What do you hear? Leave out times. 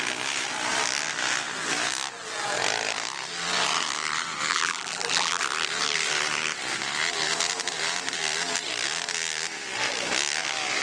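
Racing ATV (quad) engines revving up and down on a dirt track, the pitch rising and falling continually as riders work the throttle through the jumps and turns.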